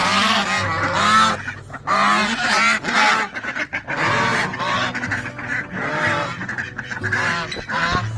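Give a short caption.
Flock of domestic ducks calling loudly, a dense run of overlapping quacks with hardly a break.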